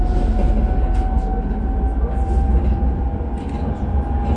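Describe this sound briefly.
Tram running on its line, heard from on board.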